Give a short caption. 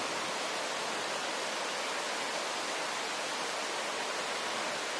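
Steady rush of a large waterfall pouring over rock, heard close to its base. A few brief faint calls rise over the water now and then.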